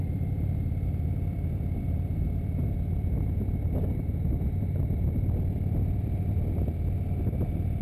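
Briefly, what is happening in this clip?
Indian motorcycle's V-twin engine running steadily while cruising at low speed, a strong low hum.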